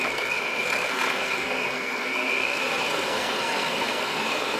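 Cuisinart 7-speed electric hand mixer running steadily, its beaters whisking thick cake batter of sugar, oil and egg in a glass bowl, with a steady high motor whine.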